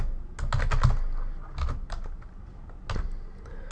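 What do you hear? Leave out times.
Typing on a computer keyboard: quick runs of key clicks in short bursts.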